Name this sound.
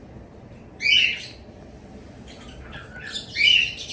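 lovebird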